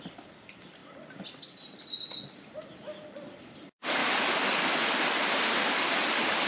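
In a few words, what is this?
waterfall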